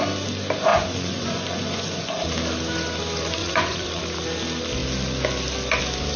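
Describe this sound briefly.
Sliced green chillies and chopped aromatics sizzling in hot oil in a nonstick wok, stirred with a wooden spatula that knocks against the pan now and then.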